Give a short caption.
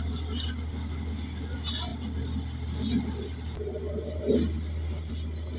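Crickets chirping in a steady, pulsing high trill.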